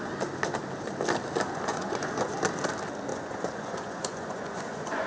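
Hard-shell wheeled suitcase rolling over ridged paving tiles: a steady rattle from its small wheels, with irregular clicks as they cross the tile joints.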